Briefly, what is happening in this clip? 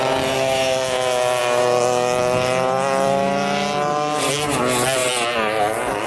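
Alley Kat II vintage dual-rear-engine go-kart running on track. The engines' pitch climbs and drops again and again as the kart speeds up and slows.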